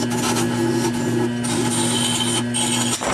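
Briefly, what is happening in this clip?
Benchtop woodworking lathe running steadily with a disc wheel on its spindle while small toy-truck parts are pressed against the spinning wheel, giving an uneven scraping rub over the motor's steady hum.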